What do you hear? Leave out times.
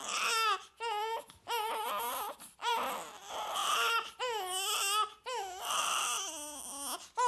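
Baby crying.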